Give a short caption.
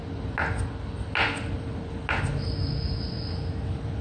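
Kitchen knife slicing sausages on a cutting board.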